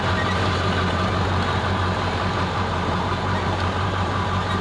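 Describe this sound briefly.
Ford 7.3 Powerstroke V8 turbo-diesel truck engine running with a steady low drone as the truck drives slowly along a dirt road.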